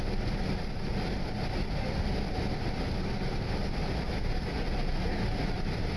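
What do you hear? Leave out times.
Steady running noise inside a Yutorito Line guideway bus: the bus's engine and tyres on the elevated guideway, a constant low rumble with hiss over it.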